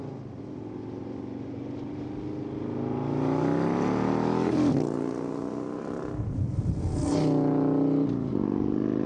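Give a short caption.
Harley-Davidson 120R V-twin (120 cubic inch) running through a Feuling triple-stepped 2-into-1 exhaust.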